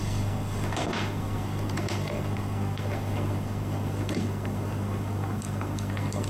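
Small plastic clicks and taps as N gauge model coaches and their couplings are handled and pushed together by hand: scattered light ticks, with a slightly louder cluster about a second in, over a steady low hum.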